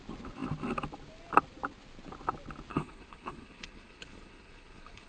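Scattered snapping and crackling of twigs and brushing of branches as someone pushes through woodland undergrowth and fallen branches, with one sharper crack about a second in. Steady hiss underneath.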